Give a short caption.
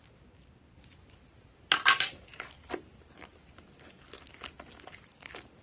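Slime being mixed, lifted and stretched by hand through foam: scattered small sticky clicks and crackles.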